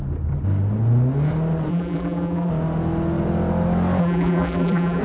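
BMW K1200RS four-cylinder motorbike engine in a Hillman Imp, heard from inside the cabin while the car accelerates. After a drop in revs at the start, the engine note climbs steeply about half a second in and keeps rising more slowly, with another change of note about three and a half seconds in.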